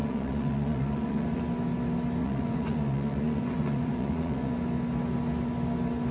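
A steady machine hum made of several constant pitched tones over a low noise, unchanging in level.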